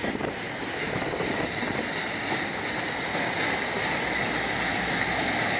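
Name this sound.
train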